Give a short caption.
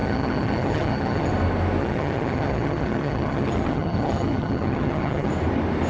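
A Korail diesel locomotive passes with a strong low engine drone and a thin steady whine.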